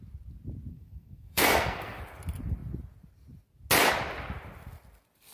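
.22 Magnum revolver with a 4-inch barrel firing two shots about two seconds apart, each a sharp crack that trails off in an echo.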